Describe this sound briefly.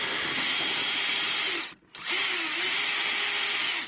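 Power drill boring a hole through a wooden wall with a long auger bit.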